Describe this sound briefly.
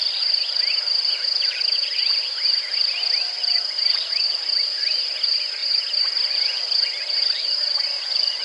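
Evening insect chorus: a steady, high-pitched cricket trill that pulses slightly, over a dense layer of short overlapping chirps.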